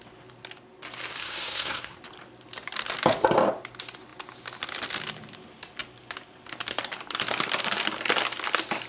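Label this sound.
aluminium foil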